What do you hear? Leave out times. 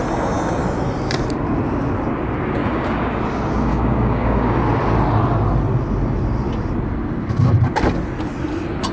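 A car passing by.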